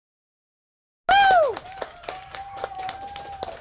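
Hands clapping, starting suddenly about a second in with a loud whoop that rises and falls in pitch, then a steady held high note over the applause.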